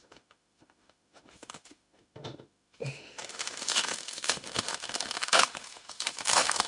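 Foil trading-card pack wrapper being torn open and crinkled. A few faint handling clicks come first, then a dense crackling tear from about three seconds in, loudest near the end.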